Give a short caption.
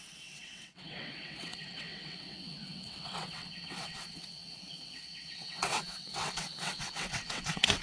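Forest insects trilling in a steady high-pitched drone.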